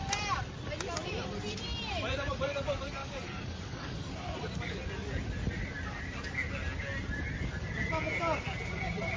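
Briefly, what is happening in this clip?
A group of people talking and calling over one another, over a steady low rumble.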